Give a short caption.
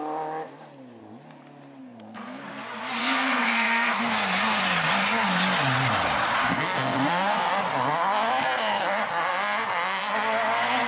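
Renault Clio rally car engines at full throttle.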